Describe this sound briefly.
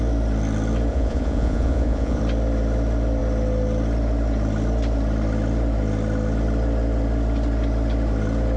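John Deere 1025R compact tractor's three-cylinder diesel engine running steadily at constant speed while the front loader raises and curls pallet forks dug into the soil.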